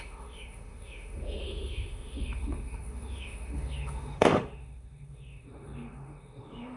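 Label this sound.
bird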